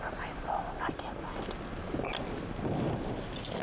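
Microphone handling noise: irregular rustles and scrapes with a few sharp clicks, under faint indistinct voices.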